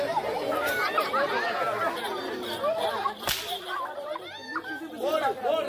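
A single sharp crack of a twisted rope whip a little under three and a half seconds in, heard over voices and crowd chatter.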